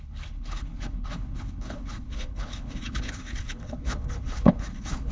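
Brush scrubbing grit and dirt out of a plastic electrical connector housing, in quick back-and-forth strokes at about four a second, with one sharper knock near the end.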